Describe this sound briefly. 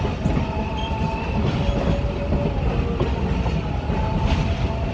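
Passenger train coach running on the track at speed, heard from its open doorway: a steady rolling rumble with sharp clacks as the wheels cross rail joints and points.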